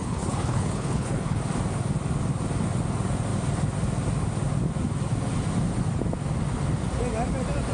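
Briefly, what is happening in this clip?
Steady wind buffeting the microphone of a camera on a vehicle moving at highway speed, with road and traffic noise underneath.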